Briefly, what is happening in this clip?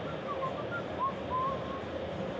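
Steady background hum of a large factory hall.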